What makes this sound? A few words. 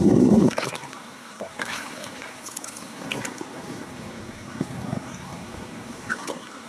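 wind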